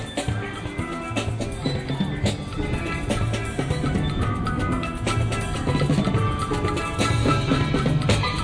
London Borough of Haringey, Greater London, UK - Fragment of Steel Band ant Highgate Wood Open Day
Recorded with Roland CS-10EM into Zoom H4N - Rosie sharing a home made jostaberry pastel with me whilst the steel band plays at Highgate Wood open day